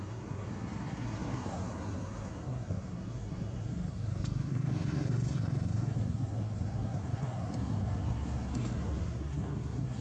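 Low rumble of a passing motor vehicle, swelling to its loudest about five seconds in and then fading, with a few faint clicks near the end.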